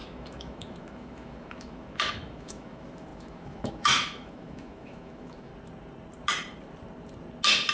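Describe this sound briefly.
Metal spoon clinking and scraping against a ceramic baking dish while spreading thick white sauce over diced potatoes.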